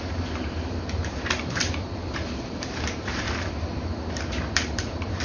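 Light plastic-and-metal clicks and scrapes of a Bachmann HO-scale locomotive's wheels against the rails as it is worked onto the track by hand, a few scattered clicks over a steady low hum.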